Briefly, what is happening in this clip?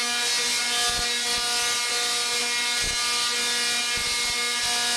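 Giant Tesla coil firing: its arcs make a steady, rasping electric buzz over a crackling hiss.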